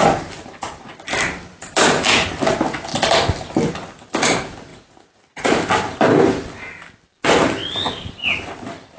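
Cardboard sweet box being handled and pried open: intermittent rustling and scraping of cardboard and paper, with small clicks, busiest in the middle.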